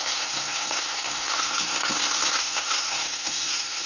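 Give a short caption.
Thin slices of meat sizzling in a little rice oil in a hammered saucepan while wooden chopsticks stir and poke them.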